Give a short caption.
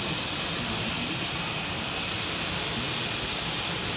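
Aircraft turbine engine running steadily and loudly: a constant high whine over a broad rush that does not rise or fall.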